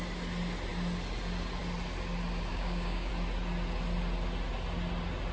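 Northern Class 170 Turbostar diesel multiple unit pulling away, its underfloor diesel engines giving a steady drone with a low hum.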